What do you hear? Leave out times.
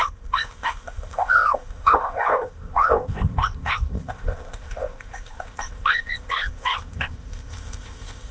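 Hunting dogs yelping and barking excitedly in dense brush while on a mink.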